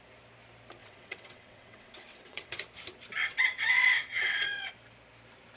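A rooster crowing once: a call of several syllables about halfway through, the last one drawn out and falling in pitch. A few light clicks and taps around it.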